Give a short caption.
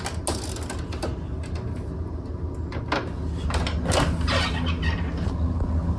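A few light clicks and knocks.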